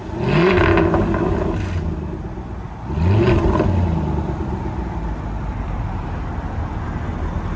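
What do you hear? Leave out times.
2016 Jaguar F-Type R's supercharged 5.0-litre V8 blipped through its quad exhaust while standing still.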